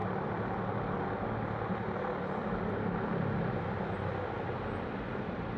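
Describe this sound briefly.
Lockheed Super Constellation's four Wright R-3350 radial piston engines running steadily on the ground, propellers turning.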